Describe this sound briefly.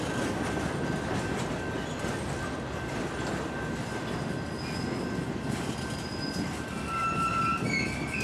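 Freight train of tank cars, covered hoppers and steel coil cars rolling past, with a steady rumble and clatter of wheels over the rail.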